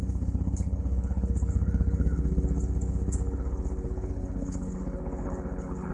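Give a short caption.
Light two-bladed helicopter flying over.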